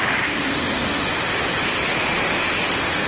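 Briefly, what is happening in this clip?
Freefall wind rushing hard over the camera's microphone.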